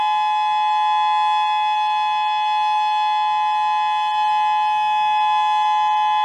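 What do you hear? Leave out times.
Civil defense siren holding a steady two-pitch wail.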